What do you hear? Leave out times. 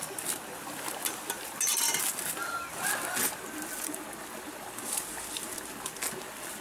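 Nylon tent fabric rustling and the frame clicking and snapping as a pop-up dome tent is unfolded and raised, in repeated bursts. A few short bird chirps sound over it.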